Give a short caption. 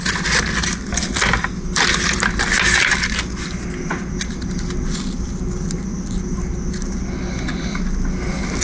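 Crunching bites and chewing of grilled softshell crab, the crisp shell and claws cracking in scattered clusters of sharp crunches, over a faint steady hum.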